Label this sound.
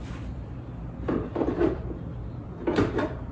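handling noise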